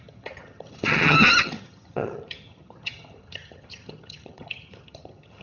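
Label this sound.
chewing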